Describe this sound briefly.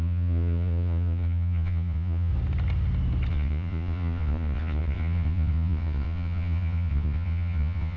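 Harley-Davidson Electra Glide's V-twin engine running steadily, the motorcycle riding through city traffic, heard as a loud low rumble.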